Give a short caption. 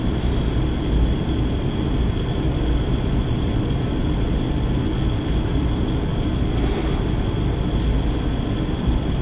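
Steady hiss and low hum of running equipment, with a faint high whine held steady over it.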